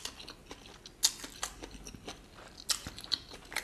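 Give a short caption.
Close-miked eating of Schezwan chicken noodles: chewing and slurping, with many short sharp clicks throughout and a couple of longer slurps.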